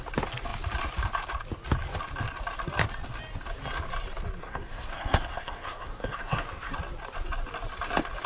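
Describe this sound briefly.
Horses' hooves clip-clopping on a stony, muddy trail: an irregular run of sharp knocks.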